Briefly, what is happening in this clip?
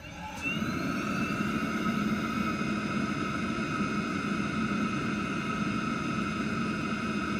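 YG(B)461G air permeability tester's suction fan starting up with a brief rise in pitch.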